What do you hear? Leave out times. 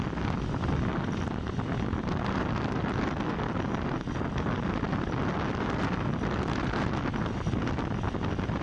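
Motorcycle ride at speed: a steady engine drone mixed with wind buffeting the microphone.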